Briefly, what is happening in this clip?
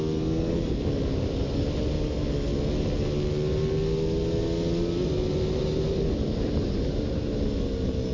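CG 300 racing motorcycle engine at full race pace, heard onboard: its pitch climbs steadily, drops abruptly at each gear change, and falls away when slowing for corners, several times over.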